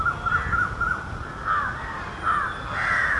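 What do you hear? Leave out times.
Birds calling in quick runs of short, overlapping notes.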